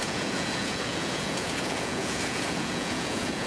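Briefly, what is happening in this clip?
BNSF freight train of covered hopper cars rolling past at close range: a steady noise of steel wheels running on the rails.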